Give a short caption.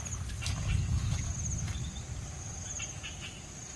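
Outdoor field ambience.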